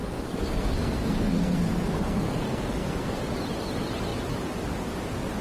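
Steady rushing of the Kisuma waterfall, water cascading over rock into a pool, as an even, constant roar.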